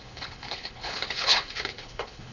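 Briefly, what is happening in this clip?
Handling noises of a small plastic mini sewing machine being set down and moved about on cloth.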